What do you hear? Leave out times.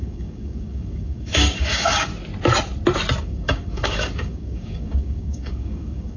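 Metal spoon scraping thick speculoos spread out of a copper saucepan and knocking against the rim of a glass jar: a few sharp clinks.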